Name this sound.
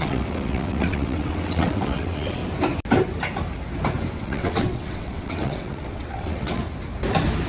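towed cart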